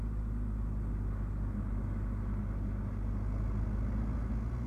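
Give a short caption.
Nissan Note e-POWER under way: a steady low rumble of road and drivetrain noise that holds evenly throughout.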